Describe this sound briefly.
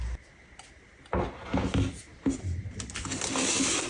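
Crinkling of a plastic bread bag as bread slices are taken out.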